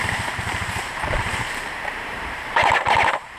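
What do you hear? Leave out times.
Airsoft electric gun firing full-auto bursts.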